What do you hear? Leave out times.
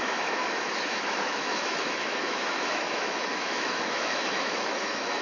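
Loaded open-top freight cars of a CSX trash train rolling past close by: a steady noise of steel wheels on rail with a faint, thin high squeal from the wheels.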